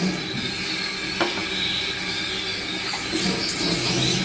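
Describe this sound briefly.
Many canaries chirping and singing, with fast repeated trills.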